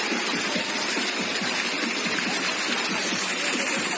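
Shallow stream water running steadily over a rock ledge, an even unbroken rush.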